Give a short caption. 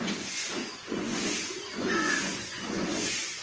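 Milk squirting by hand from a cow's teats into a metal bucket of frothy milk: a hissing, frothy spray that comes in rhythmic spurts with each squeeze.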